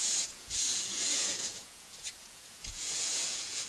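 Palms rubbing and smoothing muslin grille cloth onto a freshly glued accordion grille: a soft swishing in about three strokes, with a light knock about three seconds in.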